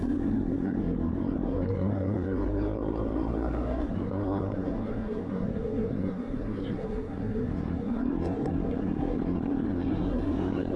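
KTM Duke motorcycle's single-cylinder engine running at low speed on a rough dirt track, through its changed exhaust. The engine note rises for a couple of seconds, drops sharply about three and a half seconds in, then rises and falls with the throttle.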